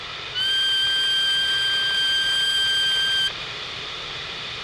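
Radio receiver hiss with a steady, high whistle-like tone that starts about half a second in and cuts off suddenly after about three seconds.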